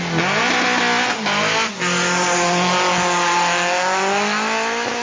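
Volkswagen Polo rally car engine revving high at a stage start, the pitch dipping and then climbing in the first second and a half. After a brief break about two seconds in, it holds at high revs over a hiss of tyre noise as the car accelerates away.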